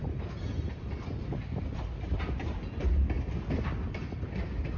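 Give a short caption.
Freight train cars (steel gondolas and covered hoppers) rolling past at low speed.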